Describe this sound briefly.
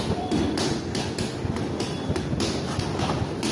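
Rapid bare-fist punches landing on a man's stomach through his shirt.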